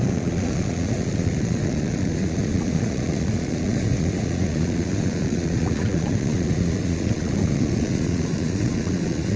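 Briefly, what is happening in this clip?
Steady outdoor ambience over open lake water: wind on the microphone with water lapping.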